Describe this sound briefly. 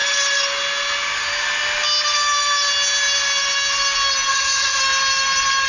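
Corded handheld rotary tool running at high speed with a steady whine, its grinding bit working the inside of a 2-inch PVC fitting to widen it so the pipe slides through without sticking. The pitch wavers slightly and the level dips now and then as the bit bears on the plastic.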